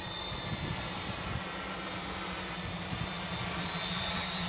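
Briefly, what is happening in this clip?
Octocopter's eight electric motors and propellers buzzing steadily in flight.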